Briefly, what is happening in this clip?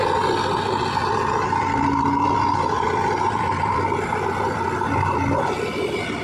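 JCB 3DX backhoe loader's diesel engine running and revving as the machine drives and works its loader, rising and falling with a whine and a few louder surges.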